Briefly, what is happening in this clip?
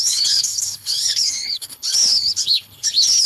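Rapid, high-pitched chirping and twittering in quick busy bursts: recorded calls of Van Hasselt's (purple-throated) sunbird mixed with little spiderhunter calls. It is a looped lure track used to draw sunbirds and other small birds in for trapping.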